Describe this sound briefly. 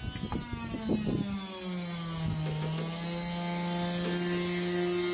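Hotpoint washing machine's universal brush motor, powered directly through a variac, running at high speed and spinning the tub: a steady whine with many overtones.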